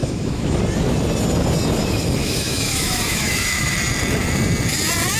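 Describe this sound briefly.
Custom twin-engine XTM XLB radio-controlled buggy running, its small engines revving up and easing off again and again as it is driven. It is stuck in first gear, so the engines rise to high revs without shifting.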